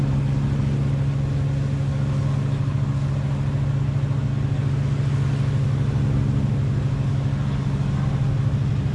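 A sailboat's auxiliary engine running steadily under power, a constant low drone, with water rushing and splashing along the hull.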